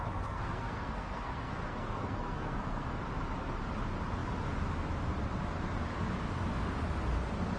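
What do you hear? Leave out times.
City street traffic: cars and trucks passing on a wide avenue, a continuous rumble.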